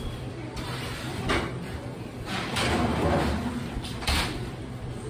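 A few doors knocking and shutting, the loudest two about three and four seconds in, over a low steady hum.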